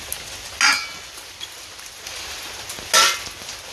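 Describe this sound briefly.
Metal fork clinking against a ceramic plate.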